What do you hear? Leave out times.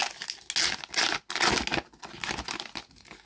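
A Panini FIFA 365 2025 trading-card packet being torn open, its wrapper crinkling as the cards are pulled out.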